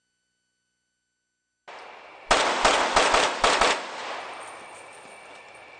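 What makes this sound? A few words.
pistol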